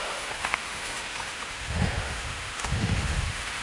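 Light rain falling steadily, an even hiss of drops with the odd drop ticking close to the microphone. Two muffled low thumps come about halfway through.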